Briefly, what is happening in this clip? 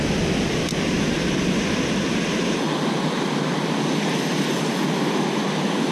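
Steady rush of river water pouring over a low mill dam spillway.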